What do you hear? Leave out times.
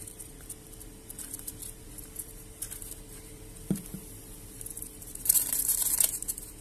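Hamster's claws scratching and scrabbling on cardboard.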